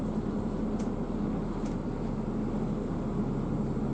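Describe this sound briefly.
Double-decker bus engine and drivetrain running as the bus drives along, heard from inside the upper deck as a steady low hum that swells and eases with speed.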